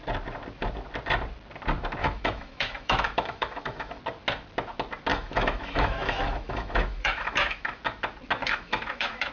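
Brass doorknob being rattled in its door, an irregular run of clicks and knocks, several a second.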